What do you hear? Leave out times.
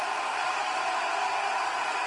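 Large arena crowd applauding steadily.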